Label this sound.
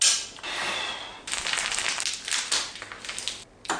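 hand blender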